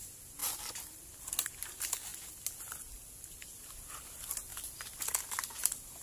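Dry leaves and twigs crackling and snapping underfoot, with branches brushing past, as someone pushes through brush. The crunches come irregularly, several a second.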